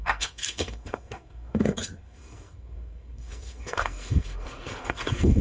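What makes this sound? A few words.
desoldering tool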